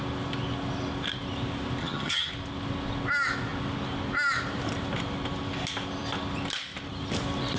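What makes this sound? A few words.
crow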